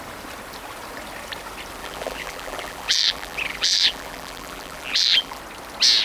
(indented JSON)
{
  "title": "Lone Pine, CA, USA - Birds at Sunrise on Owen's River",
  "date": "2022-08-26 06:10:00",
  "description": "Metabolic Studio Sonic Division Archives:\nDawn chorus of birds on Owen's River during sunrise. One mic placed near a tree and another mic placed near the surface of the river",
  "latitude": "36.62",
  "longitude": "-118.04",
  "altitude": "1106",
  "timezone": "America/Los_Angeles"
}